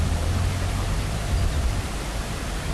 Keratokampos, Viannos, Greece - Bird Singing
This year various species of birds have migrated to Crete. Keratokampos is just a little bit greener than other parts of the south, and is an attractive destination of these birds.
September 2017